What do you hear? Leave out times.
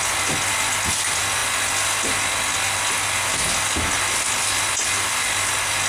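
Vacuum pump running with a steady hiss and low hum as it draws air out of a resin-infusion vacuum bag, with scattered crackles of the plastic bagging film as it is pressed down by hand.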